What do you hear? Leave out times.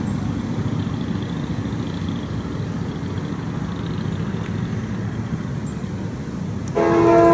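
CSX diesel locomotive running with a steady low rumble as it moves slowly along the track.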